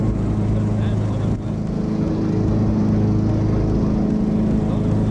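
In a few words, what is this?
lawn mower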